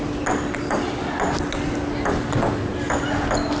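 Table tennis rally: a plastic ping-pong ball clicking back and forth off the paddles and the table, about ten sharp hits in quick, uneven succession starting about half a second in. A steady faint hum runs underneath.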